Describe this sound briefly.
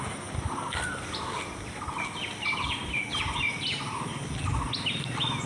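Several small birds chirping: quick runs of short, repeated chirps over faint outdoor background noise.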